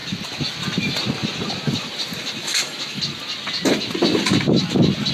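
Climbing a caged steel tower ladder: scattered knocks and clanks of feet and gloved hands on the metal rungs, with one sharp clank a little before the middle. A louder run of irregular low thumps and rumbles follows in the second half.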